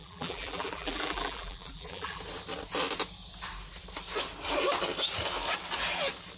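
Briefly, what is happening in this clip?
Crickets chirping steadily in the background, with stretches of loud rustling and scraping as cardboard and polystyrene packaging is handled and the foam parts tray is lifted out of the box.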